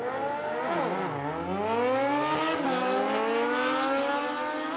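Car engine accelerating: its pitch dips about a second in, then climbs steadily as it speeds up, fading off near the end.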